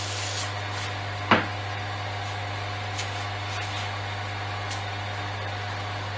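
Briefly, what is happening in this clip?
Wood lathe running with a steady hum.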